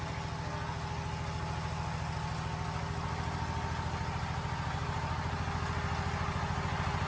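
A small engine running steadily at idle, with a rapid, even beat.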